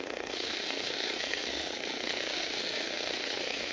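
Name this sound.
toy motor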